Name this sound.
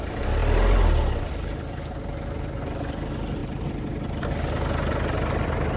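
truck engine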